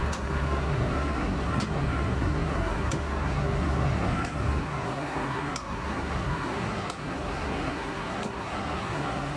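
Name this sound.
hammer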